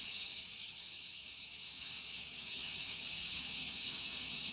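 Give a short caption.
A chorus of summer cicadas: a loud, steady, high-pitched hiss that does not pause.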